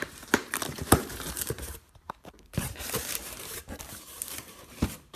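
Cardboard shipping box being opened by hand: its flaps are pulled back and scrape, in a string of short sharp knocks and scrapes, with a brief lull a little over one and a half seconds in.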